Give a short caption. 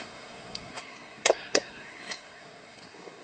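Hot oil sizzling in a steel wok as deep-fried koftas are lifted out with a slotted steel spoon, with several clinks of metal on metal.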